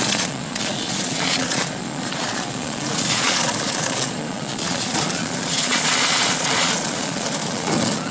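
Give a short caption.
Hands crushing and crumbling dry, gritty cement, with a continuous hiss of falling grit and powder and many crunches.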